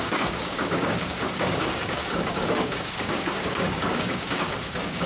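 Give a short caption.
Rain falling on a corrugated metal roof: a steady patter dotted with sharper ticks of single drops. A dove cooing is heard over the rain.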